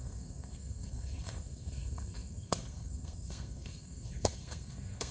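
A sepak takraw ball being kicked back and forth: about five sharp knocks, irregularly spaced, the loudest just before the end, over a faint steady high-pitched tone.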